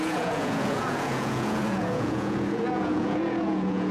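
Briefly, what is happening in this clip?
Several IMCA modified race cars' V8 engines running at once on a dirt oval, their overlapping pitches rising and falling as the cars circle the track.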